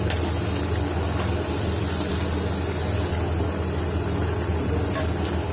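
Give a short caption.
Hot oil sizzling steadily in a pan as cutlets deep-fry, over a low steady hum.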